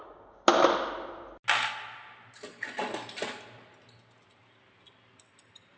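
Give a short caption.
Glass marbles rolling and clattering down wooden marble-run tracks, a wavy slope and a spiral, in a series of bursts that each start sharply and die away.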